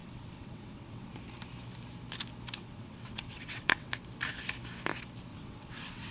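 Pages of a large picture book being handled and turned: paper rustling with scattered sharp clicks and taps, starting about a second in, over a faint steady low hum.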